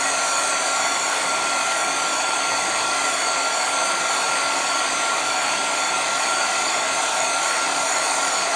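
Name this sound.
heat gun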